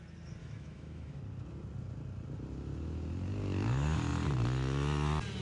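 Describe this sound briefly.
Dirt bike engine revving as the rider takes dirt jumps, the throttle opened in bursts.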